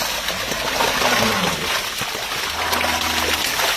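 Water trickling and splashing from a cast net as it is lifted out of shallow water, with scattered small sharp clicks and splashes throughout.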